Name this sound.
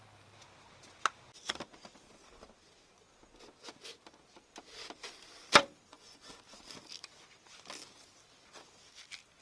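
frying fish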